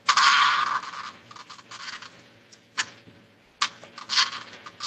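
Periodical cicada's alarm call played back from a video and picked up by the presenter's microphone: a male vibrating his timbal organs while held, giving a buzzing squawk for most of the first second, then short broken buzzes and clicks.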